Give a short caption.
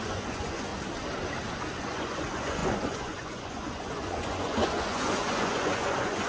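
Surf from a rough sea breaking on a sandy beach and washing up the shore.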